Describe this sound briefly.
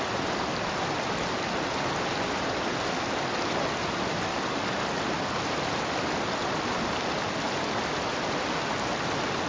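Water from an open dam shutter rushing down a concrete spillway: a steady, even rush of falling water.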